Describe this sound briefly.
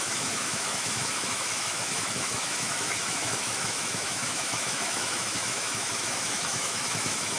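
Steady rush of water falling over a brick wall and splashing into a churning pool below.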